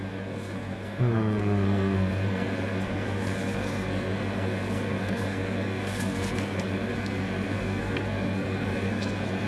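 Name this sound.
motor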